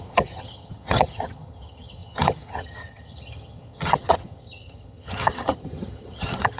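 Kitchen knife chopping an onion on a bamboo cutting board: about nine sharp knocks of the blade against the board, unevenly spaced, some in quick pairs.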